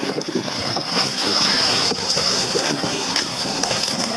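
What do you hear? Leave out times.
Wind buffeting the microphone over choppy water lapping against a kayak hull, with the splash and drip of kayak paddle strokes.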